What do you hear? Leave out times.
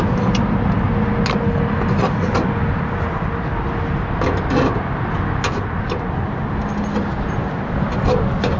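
Hand snips cutting off excess metal flashing: many irregular sharp clicks and snips over a steady hum.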